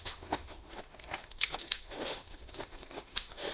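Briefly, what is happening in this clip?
A person chewing and crunching pickled chicken feet close to the microphone, with rapid crunches and wet mouth clicks throughout.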